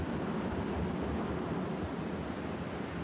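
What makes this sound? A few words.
flowing water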